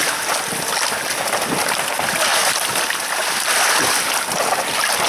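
Water splashing and sloshing as a bather dunks himself in an ice hole, in a few uneven surges.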